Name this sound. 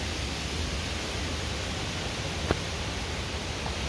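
waterfall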